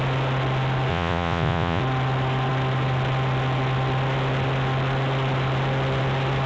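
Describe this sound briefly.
The .46 nitro engine of a Swift 40 RC plane runs steadily at an unchanging pitch in flight, heard from a camera on the wing, over dense wind rush.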